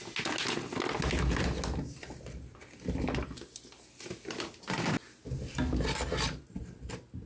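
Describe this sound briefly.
Plastic food packaging crinkling and being torn open.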